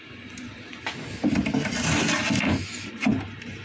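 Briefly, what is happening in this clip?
A wooden moulding strip being handled and slid across the metal table and fence of a mitre saw.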